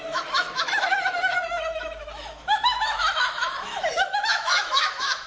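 Two people laughing hard together in quick, high-pitched pulses. The laughter dips briefly about two and a half seconds in, then breaks out again.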